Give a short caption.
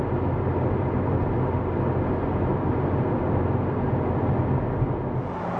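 Car driving along a road: a steady engine and road hum.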